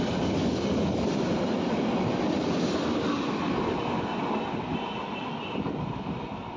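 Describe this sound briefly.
LHB passenger coaches of an express train passing at speed: a loud, steady rush of wheels on rail with a recurring clatter.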